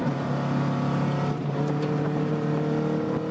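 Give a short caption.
Lotus Elise engine heard from inside the cabin while being driven on track.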